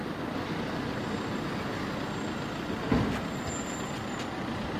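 Steady low rumble of road traffic, with a brief low thump about three seconds in.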